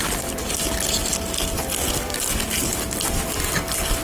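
Knife sawing through the crusty, seasoned bark of a smoked prime rib roast on a wooden cutting board: a run of short, irregular scratchy crackles as the blade cuts down through the slice.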